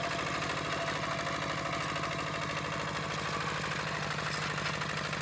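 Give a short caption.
Kubota walk-behind two-wheel tractor's single-cylinder diesel engine running steadily under load while it pulls a plough through soil.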